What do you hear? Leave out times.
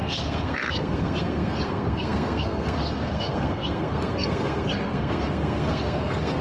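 Birds calling over a steady outdoor hiss.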